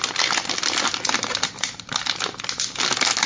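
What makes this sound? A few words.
wrapper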